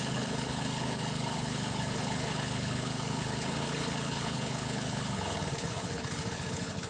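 Small single-cylinder petrol engine of a rice thresher running steadily, running on petrol. About five and a half seconds in, its steady note breaks up into a rougher, uneven pulsing.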